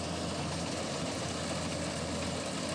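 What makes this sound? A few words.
combine harvester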